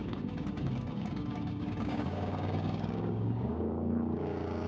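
Big-block V8 of a mud-bogging Ford Bronco running hard at high revs as it churns through a deep mud hole, the spinning tyres throwing water. The engine note turns from rough to a steady, held pitch about halfway through.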